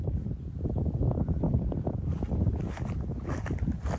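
Strong wind buffeting the microphone: a loud, uneven low rumble that gusts up and down.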